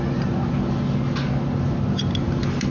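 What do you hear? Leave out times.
Scattered sharp metallic clicks and taps of tools and bicycle parts being handled during brake cable work, over a low steady hum.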